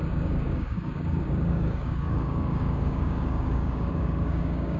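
Tour boat's engine running steadily, a low drone under a haze of noise.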